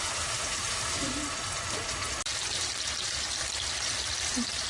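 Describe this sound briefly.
Beef seekh kebabs shallow-frying in oil in a nonstick pan.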